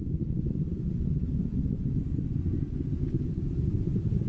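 Deep, steady rumble of a Falcon 9 rocket in flight, all low-pitched with no sharp bangs.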